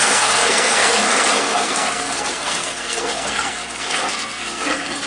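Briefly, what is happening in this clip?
Water poured from a plastic pail into the tank of a CleanStation SRS-DT3 support-removal machine.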